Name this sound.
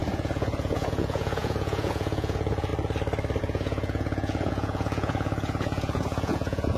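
engine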